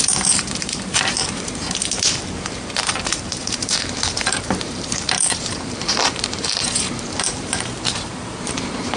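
Thin plastic cling film being peeled off a wristwatch's case: faint, irregular crinkling and crackling with small sharp snaps, dying away near the end.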